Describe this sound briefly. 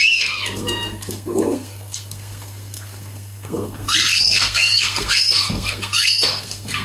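Rubber squeaky dog toy squeaked over and over as a dog chews it, in three spells of rapid high squeaks.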